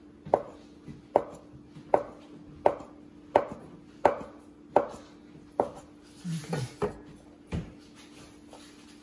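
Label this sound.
cleaver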